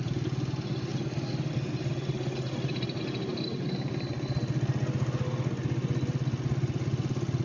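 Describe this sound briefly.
Small engine, motorcycle type, running steadily while under way, with a low hum that holds at a fairly even pitch throughout.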